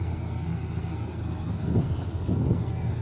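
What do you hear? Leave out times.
Combine harvester's engine running steadily as it cuts standing wheat, growing louder as the machine comes closer, with a few brief louder bumps.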